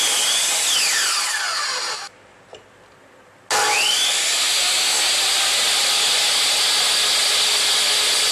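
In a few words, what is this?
miter saw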